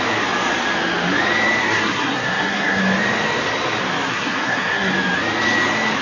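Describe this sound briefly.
Shark NV360 Navigator Lift-Away upright vacuum running with its brushroll spinning, pushed over carpet: a steady rushing motor noise with a high whine that steps a little up and down in pitch.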